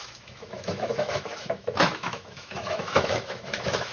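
Scattered knocks and clicks of pebbles and small objects being handled and set down on a tabletop, the sharpest about two seconds and three seconds in.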